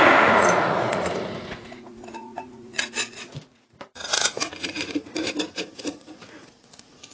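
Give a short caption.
A vertical milling machine's spindle motor starts and runs steadily with a strong whine, with three brief high, scratchy bursts that fit a drill bit cutting through a thin metal disc.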